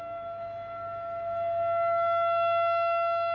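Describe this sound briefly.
Federal Signal 2001-AC electromechanical outdoor warning siren sounding a steady tone during a test, holding one pitch.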